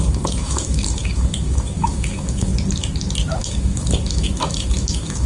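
Cavoodle puppy eating soft puppy mush from a bowl: faint, irregular wet lapping and smacking clicks.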